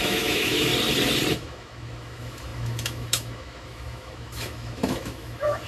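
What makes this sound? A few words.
power tool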